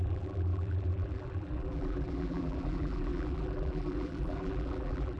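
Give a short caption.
ASV RT-65 compact track loader's diesel engine and drive running under load, heard from inside its cab: a steady low drone with a whine above it that rises and falls in pitch as it works.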